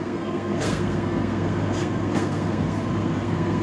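Steady low room hum, with a few faint short breathy noises about a second in, around two seconds in, and just before the end.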